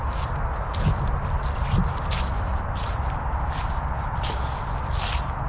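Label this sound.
footsteps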